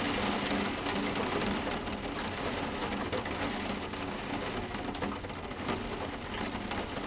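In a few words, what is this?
rain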